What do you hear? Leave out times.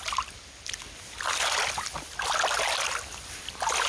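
Sergio Rossi leather high-heel boots stepping through a shallow muddy puddle: a few faint steps.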